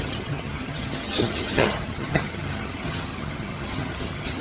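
A dog pawing and scrabbling about, with scattered sharp claw taps and knocks on a wooden surface and a few brief rustles.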